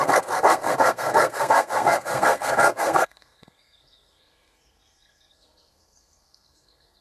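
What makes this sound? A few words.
hand saw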